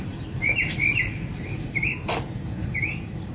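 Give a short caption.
A bird chirping in short, repeated notes, about ten chirps.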